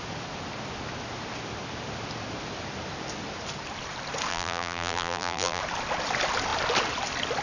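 Steady rushing of running water, joined about halfway through by dense, irregular crackling and pattering.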